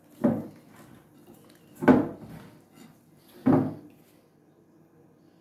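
Dough being kneaded by hand in a glass bowl on a wooden table: three dull knocks about a second and a half apart as each push thumps the bowl against the tabletop.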